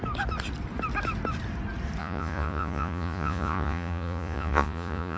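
A chatter of short calls from waterbirds, several a second, with light clicks and rustles of ducks rooting through dry leaves and one sharp click about four and a half seconds in, over a steady low rumble.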